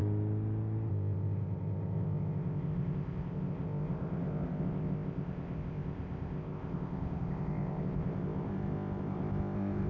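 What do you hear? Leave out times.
Suzuki Hayabusa's inline-four engine pulling under acceleration, its pitch climbing steadily as the bike gathers speed.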